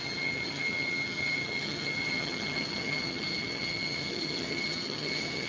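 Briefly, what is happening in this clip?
Kaman K-MAX helicopter running on the ground, rotors turning: a steady high turbine whine over a continuous rush.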